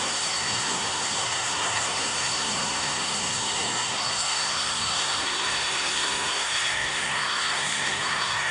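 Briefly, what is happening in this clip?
Reciprocating saw running steadily, its blade fitted with a wire brush that scrubs into a block of solid styrofoam, shredding it into polystyrene beads.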